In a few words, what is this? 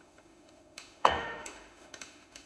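glass bottle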